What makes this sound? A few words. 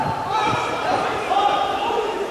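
shouting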